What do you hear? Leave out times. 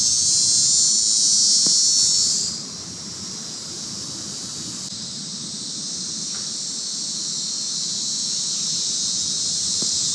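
Woodland insect chorus.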